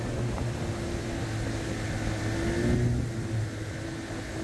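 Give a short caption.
Evinrude 25 hp two-stroke tiller outboard running steadily with the boat under way, holding an even pitch.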